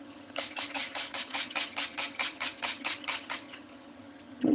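Milani Make It Last setting spray's pump-mist bottle spritzed over and over, about five short hissing puffs a second for some three seconds. Near the end comes one sharp thump, louder than the spray.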